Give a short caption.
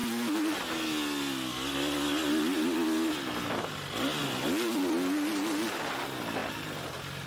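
Motocross dirt bike engine heard from an onboard camera, revving up and dropping back again and again as the rider works the throttle and shifts along a dirt track.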